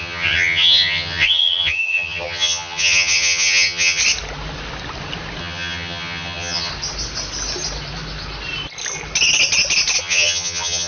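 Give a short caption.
Orange-headed thrush singing.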